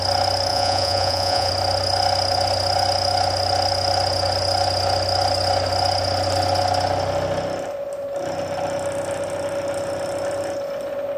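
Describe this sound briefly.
Milling machine running with a steady hum while cutting the teeth of a steel pinion gear under a dividing head.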